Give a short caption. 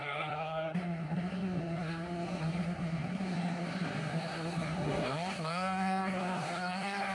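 Several two-stroke underbone race motorcycles running hard, their engine notes climbing and dropping with throttle and gear changes as they pass.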